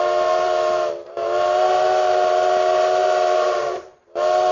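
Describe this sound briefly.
Steam locomotive whistle sounding a chord in six blasts.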